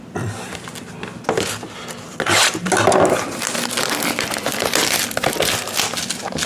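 Plastic shrink wrap on a sealed hockey card box being torn open and crumpled: irregular crinkling and crackling that starts about one and a half seconds in and grows denser.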